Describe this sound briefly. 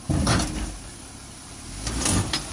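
Jeep Wrangler Rubicon crawling slowly over boulders.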